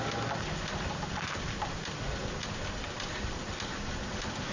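Light, sharp clicks and ticks, one or two a second at uneven spacing, from hands working at the wiring and fuse/relay connections in an old 4x4's engine bay.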